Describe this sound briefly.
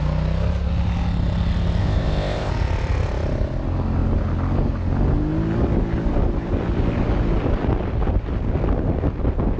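Quad bike (ATV) engine running hard as it pulls away and rides along a dirt track, its pitch climbing and dropping again and again as the throttle is opened and closed. Heavy wind noise on the microphone at speed.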